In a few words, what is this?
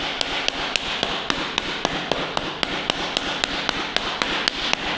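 slapper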